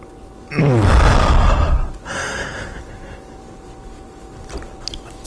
Sound effects > Human sounds and actions
Some upclose sounds of me stroking and moaning into my blue yeti mic.